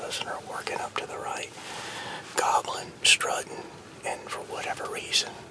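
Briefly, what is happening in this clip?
A man whispering to the camera in short phrases with brief pauses, his voice low and breathy with sharp hissed consonants.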